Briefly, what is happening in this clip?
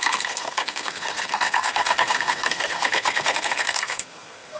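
Rubber-gloved hands scrubbing and handling aluminium moka pot parts in a tub of cleaning liquid: dense scratchy rubbing with small clicks and clinks, in stretches broken by several short pauses.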